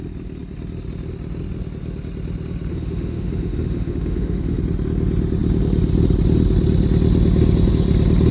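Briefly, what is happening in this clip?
Motorcycle engine idling steadily.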